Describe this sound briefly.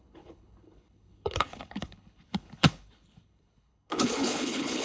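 A few sharp knocks and clicks.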